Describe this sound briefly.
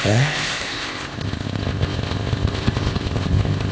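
Two-stroke chainsaw running steadily while cutting lengthwise through a log in an Alaskan chainsaw mill.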